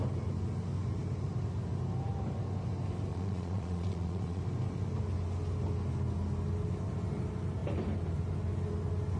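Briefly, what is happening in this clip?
Hitachi hydraulic excavator's diesel engine running steadily, with a few sharp metallic knocks from the machine spread through.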